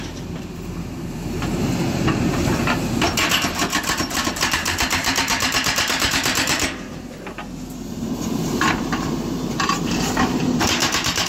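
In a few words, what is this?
hydraulic breaker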